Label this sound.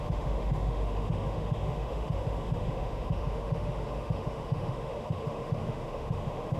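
heartbeat pulse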